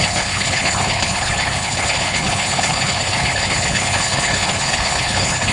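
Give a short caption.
Toyota 2E carbureted 1.3-litre four-cylinder engine idling steadily, warming up after a cold start with its Aisan carburetor's automatic choke working.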